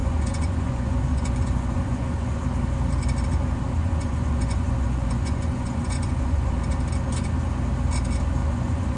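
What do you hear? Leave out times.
A steady low mechanical rumble with faint clicks scattered through it.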